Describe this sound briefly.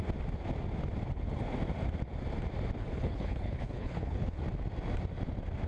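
Steady wind noise on the action camera's microphone at road speed, with the inline-four engine of a Yamaha FZ1 Fazer motorcycle running underneath at a cruise.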